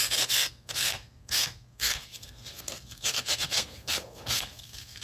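Spongy nail buffer, medium grit side, rubbed in back-and-forth strokes over sculpted acrylic, each stroke a short hiss. A few slower strokes come first, then quicker ones from about two seconds in.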